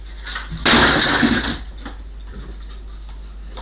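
A sudden loud clatter, about a second long, about half a second in, as things are shifted on top of a wooden wardrobe, with a few faint knocks around it.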